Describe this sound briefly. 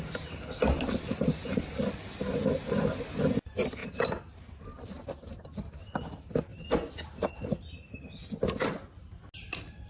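Scattered metal clinks and knocks as steel tools, a bearing puller and rusty bolts are handled and set down during disassembly of an electric planer's cutter drum.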